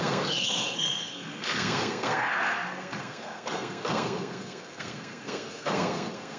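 Squash ball struck and rebounding off the court walls and floor: several sharp, echoing hits about every two seconds. A short squeak of court shoes on the wooden floor about half a second in.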